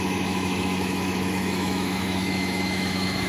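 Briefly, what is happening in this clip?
Sanitaire commercial upright vacuum cleaner running over carpet with a steady motor hum.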